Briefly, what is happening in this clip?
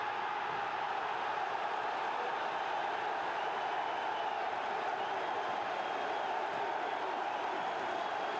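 Football stadium crowd noise: a steady, dense sound of many voices at once, with no single voice standing out.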